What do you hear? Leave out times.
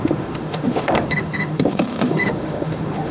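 Scattered knocks, clicks and small water sounds of gear being handled aboard a fishing kayak, at irregular intervals, with a few brief high chirps among them.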